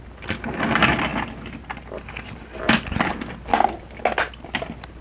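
Plastic toy car hauler and die-cast toy cars being handled on a tabletop: a soft rustle, then a few sharp clicks and knocks about three and four seconds in.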